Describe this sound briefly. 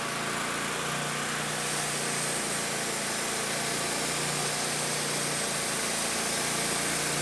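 Wood-Mizer LT15 Wide portable band sawmill sawing through a log: the engine runs steadily under load while the band blade cuts the wood.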